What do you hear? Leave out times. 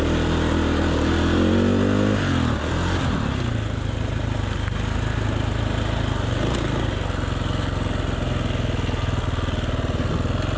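Enduro motorcycle engine running under way.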